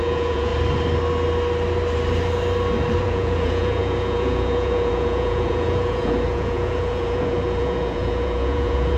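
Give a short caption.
KUHN vertical twin-auger feed mixer running with a hay bale in the tub: a steady mechanical whine over a low rumble that swells and eases as the augers work the bale.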